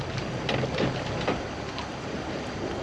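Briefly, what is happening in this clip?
Wind and choppy water lapping against a pontoon boat.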